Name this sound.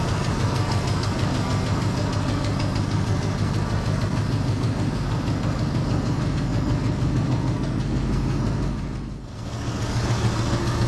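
truck engine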